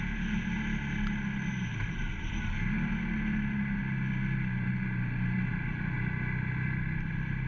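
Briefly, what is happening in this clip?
Ducati ST3S V-twin motorcycle engine running under way, heard from on the bike.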